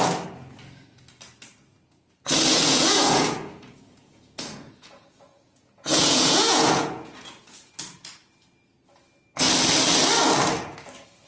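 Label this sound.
power wrench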